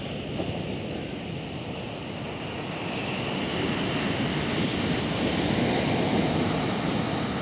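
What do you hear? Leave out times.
Ocean surf breaking and washing up a sand beach.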